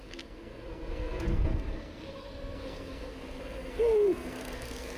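Mountain-bike ride noise: steady rolling and wind rush, with a low thump between one and two seconds in. Just after four seconds, a short loud squeal falls in pitch.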